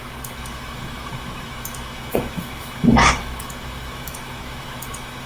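Computer mouse clicks over near silence: a few faint ticks, one sharper click a little past two seconds, and a short, duller thump about a second later.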